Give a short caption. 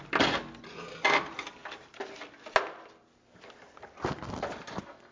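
Irregular clanks and rattles of metal parts being handled and shifted around the front end of an old pickup truck.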